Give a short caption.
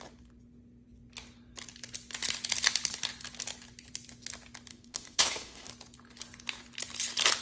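A Pokémon card blister pack being torn open by hand: its cardboard and plastic packaging tear and crinkle in irregular bursts.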